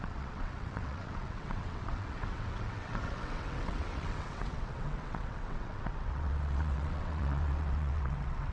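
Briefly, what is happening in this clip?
Road traffic on the street alongside: cars passing with a steady low rumble that swells and fades as vehicles go by.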